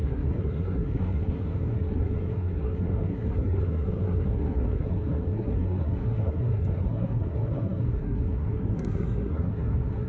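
Road noise inside a moving vehicle's cabin: a steady low rumble of engine and tyres at highway speed, with a steady hum over it that fades out near the end.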